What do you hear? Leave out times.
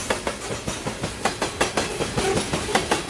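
Steel wheels of a passing coal train's gondola cars clicking over a jointed rail. Each wheelset knocks across the rail joint in turn, making a continuous clickety-clack rhythm.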